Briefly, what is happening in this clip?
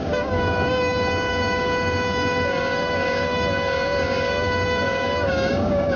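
Air horn of an LDH1250 diesel-hydraulic locomotive sounding one long, unbroken blast.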